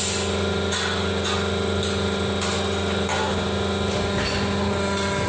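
A 100-ton hydraulic press brake running with a steady hum from its pump motor while bending sheet steel for a door frame, with a few short sharp knocks of metal against metal.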